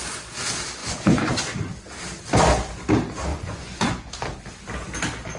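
Packing noises: rustling and a series of knocks and bumps, the loudest about two and a half seconds in.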